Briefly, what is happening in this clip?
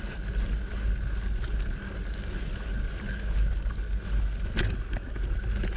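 Mountain bike rolling along a dirt singletrack: wind rumbles steadily on the microphone over the rattle of the tyres and bike, with a few sharp clicks scattered through.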